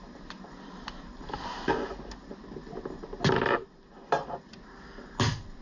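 Spring-loaded spike launcher fired at cloth-covered ballistic gelatin: light clicks and knocks from handling, then two loud sharp snaps about two seconds apart. The spike fails to penetrate the cloth and ends up on the wooden bench.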